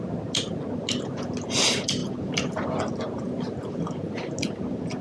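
Close-miked chewing of buffalo meat, with scattered short wet clicks and smacks and a longer hiss about two seconds in.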